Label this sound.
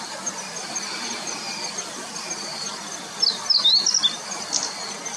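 meadow bunting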